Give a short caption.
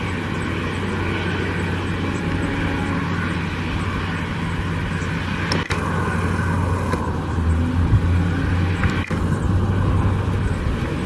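Cessna Citation X business jet's two rear-mounted turbofan engines running at taxi power: a steady low hum under a broad jet hiss.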